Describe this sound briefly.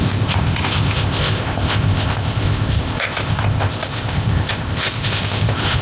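Plastic bottom cover of an Acer Nitro 5 laptop being worked free by hand: a steady run of clicks and creaks as the snap clips along its edges release.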